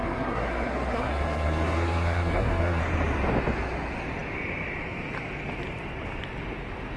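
Twin-engine jet airliner passing low overhead on final approach to land. Its engine noise is a steady rush with a deep rumble that peaks about one and a half to two and a half seconds in, then fades as the plane moves away.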